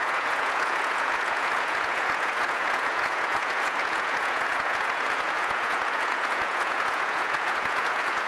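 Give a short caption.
A large crowd applauding without a break.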